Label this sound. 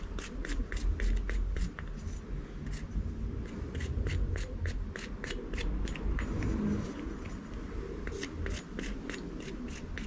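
bottle nozzle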